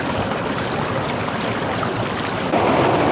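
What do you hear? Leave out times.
A river rushing steadily.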